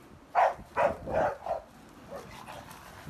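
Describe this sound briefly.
Pit bulls barking during rough play.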